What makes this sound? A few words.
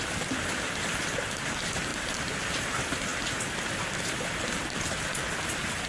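rain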